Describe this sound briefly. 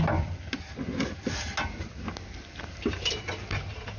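Irregular metal clinks and knocks from the exhaust pipe and its flange being handled and fitted back against the engine's exhaust port, about a dozen sharp taps scattered unevenly.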